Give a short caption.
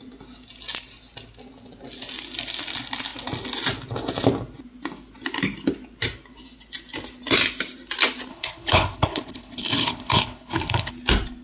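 Adhesive tearing and peeling as a pry tool works the glass outer panels off a Samsung Galaxy Z Flip6.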